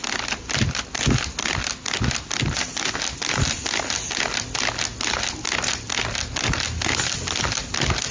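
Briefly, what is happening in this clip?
Lamb skewers grilling over hot charcoal.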